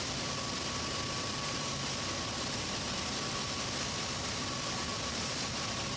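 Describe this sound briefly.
Single-engine light airplane's engine and propeller droning steadily, heard inside the cockpit.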